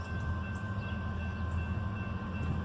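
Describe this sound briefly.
Low rumble of a CSX freight train's diesel locomotives out of sight, growing slowly louder.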